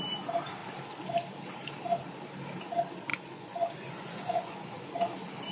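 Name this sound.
anesthesia monitor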